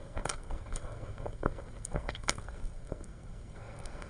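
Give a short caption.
A person chewing and biting into chicken curry with rice. Wet mouth clicks and smacks come in a dense, irregular stream.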